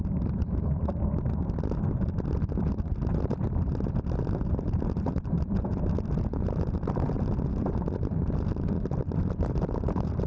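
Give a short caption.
Steady wind rush buffeting the camera's microphone while a mountain bike rolls fast, at about 30 km/h, down a dirt forest trail. Under the wind, the tyres and frame keep up a scatter of small rattles and clicks over the rough ground.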